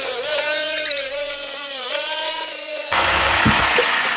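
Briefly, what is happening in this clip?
Corded reciprocating saw cutting through a PVC drain pipe.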